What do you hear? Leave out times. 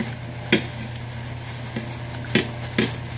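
Thin plastic food bag crinkling in short, irregular crackles as it is untied and peeled open around a portion of palabok noodles.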